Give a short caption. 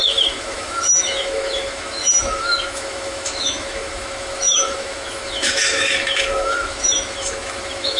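Small birds chirping in quick repeated series of short high notes, over a faint steady hum.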